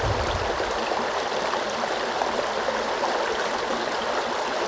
The River Went, ladies and gents.
Recorded w/ ZOOM H1, hi-pass filter used in Audacity to reduce wind noise.
18 August 2014, 14:07